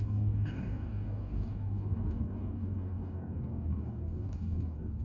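Steady low rumble inside the cabin of a BMW M235i on the move, its turbocharged straight-six and tyres droning evenly at low speed.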